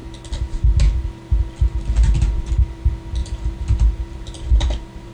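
Computer keyboard keys and mouse buttons being pressed in irregular taps and clicks, some with a dull thud, over a faint steady hum.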